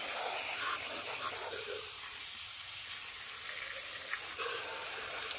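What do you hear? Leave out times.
Steady hiss of a thin jet of water spraying onto a mud-covered plastic toy excavator, with uneven spattering as the water washes the mud off.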